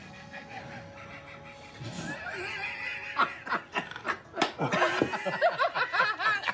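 A man bursting into loud, high-pitched laughter about two and a half seconds in, in quick repeated bursts that go on almost to the end.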